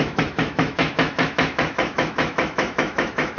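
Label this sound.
rattling panel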